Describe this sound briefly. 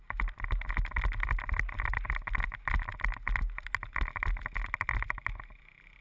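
Handgun shots.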